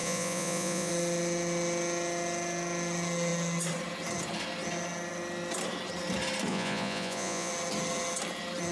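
Hydraulic metal-chip briquetting press running: a steady hum with a low tone, which changes at a sharp click about three and a half seconds in, then a burst of metallic clanks and knocks around six seconds in as the press cycles.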